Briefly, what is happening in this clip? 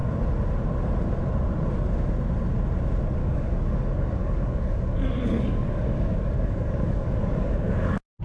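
Steady in-cabin noise of a 2001 Cadillac DeVille cruising at about 68 mph: even road and wind noise with a deep rumble, and its Northstar V8 turning about 1,900 rpm. The engine is running hot with a blown head gasket.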